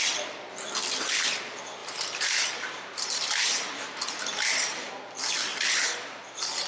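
A hand rattle shaken in a slow, steady beat, about one shake a second, with softer shakes between.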